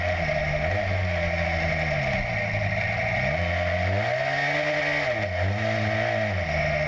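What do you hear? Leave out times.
BMW F800GS Adventure's parallel-twin engine under way, its revs rising and falling over and over as the rider works the throttle and gears.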